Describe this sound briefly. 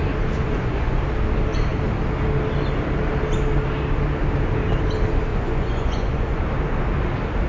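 City park ambience: a steady low rumble of surrounding city traffic, with short high bird chirps scattered through it and a faint steady hum underneath.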